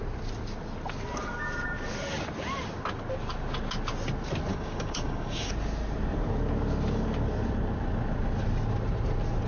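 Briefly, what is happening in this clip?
Motorhome engine running, heard from inside the cab, as the vehicle pulls away and drives slowly.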